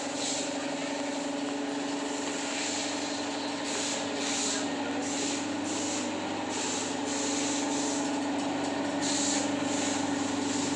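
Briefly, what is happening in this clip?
A steady machine hum, one constant low tone, over an even hiss.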